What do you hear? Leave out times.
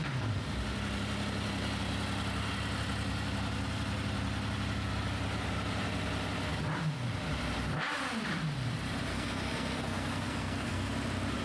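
Triumph 955i Sprint ST's three-cylinder engine idling steadily.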